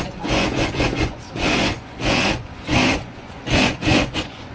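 Juki single-needle industrial sewing machine stitching heavy fabric in short runs, about eight brief bursts of rapid stitching with short pauses between them as the pedal is pressed and let up.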